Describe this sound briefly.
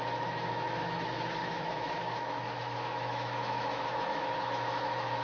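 Tractor engine running steadily, driving the water tanker's centrifugal pump as water is sprayed out through a hose.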